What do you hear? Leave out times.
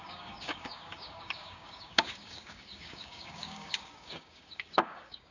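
Chickens clucking in a few drawn-out calls, with quick high chirping throughout and a few sharp knocks.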